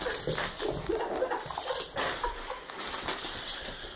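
A dog making short whines and yelps, with crackling and rustling of torn gift wrap and light clattering on a wooden floor.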